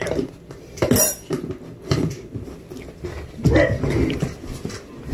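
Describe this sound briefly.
Close-up eating sounds: a metal fork against a plate and mouth sounds of eating strawberry shortcake, in a few short sharp bursts.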